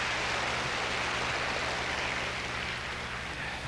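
Audience applause, slowly dying away.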